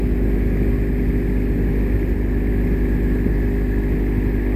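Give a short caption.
Aquarium filter and circulation pump running, a steady electric hum.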